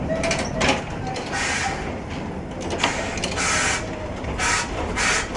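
Electric trolley car running on its track: a steady low rumble with about six short, irregular hissing, scraping bursts.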